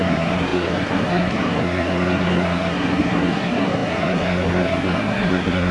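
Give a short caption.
Electric fan running steadily at a strong setting: an even whir of moving air over a low, steady motor hum.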